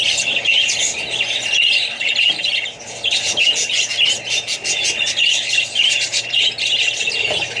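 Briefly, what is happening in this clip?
Budgerigars chattering and warbling without a break: a dense stream of short chirps and squawks, over a faint steady low hum.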